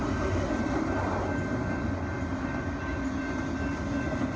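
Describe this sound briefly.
Double-stack intermodal container train rolling past at a grade crossing: a steady rumble and clatter of the well cars' wheels on the rails. A thin, steady high tone runs through it.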